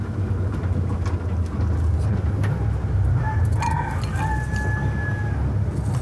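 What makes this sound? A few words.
rooster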